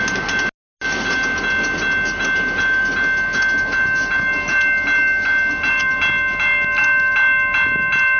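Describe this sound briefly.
Canadian Pacific diesel locomotive air horns sounding long held chords.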